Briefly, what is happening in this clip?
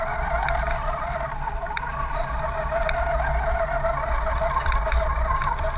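Axial SCX10 RC crawler's electric motor and gears whining as it drives through shallow floodwater, with water splashing, and later some sharp clicks and scrapes as it pushes through twigs and brush. The sound cuts out briefly a few times.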